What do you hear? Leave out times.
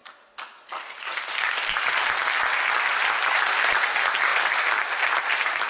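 Audience applause.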